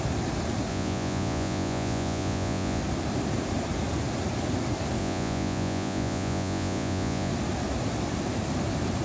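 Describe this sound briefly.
Floodwater pouring over a full tank's overflow weir and churning into white foam below: a loud, steady rush of water.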